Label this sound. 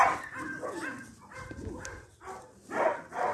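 dog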